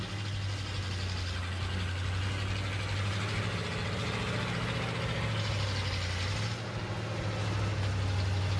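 Chevy square-body mud truck's V8 on open headers idling with a steady low note as the truck creeps forward.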